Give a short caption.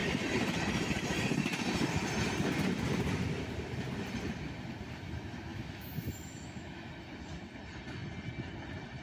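Freight train of tank cars and covered hoppers rolling past close by, wheels clattering over the rail joints.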